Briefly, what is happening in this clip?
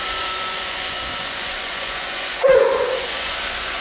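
German shorthaired pointer giving short, high-pitched barks at an iRobot Roomba, about ten in quick succession.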